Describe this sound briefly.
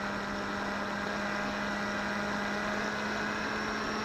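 Electric motor and propeller of a Bixler v1.1 foam RC plane in flight, heard from its onboard camera with wind rushing over the microphone.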